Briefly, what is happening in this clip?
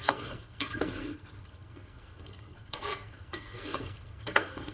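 Metal ladle stirring and scraping through thick chicken curry in an aluminium pot, in irregular strokes.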